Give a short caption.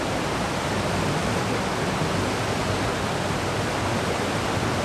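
Mountain stream water rushing over rocks, a steady hiss of flowing water.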